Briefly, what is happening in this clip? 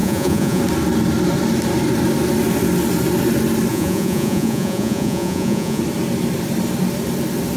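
Diedrich coffee roaster's cooling tray running: a steady drone from the cooling fan and stirring motor, with freshly roasted coffee beans rustling and faintly clicking as the arms sweep them around.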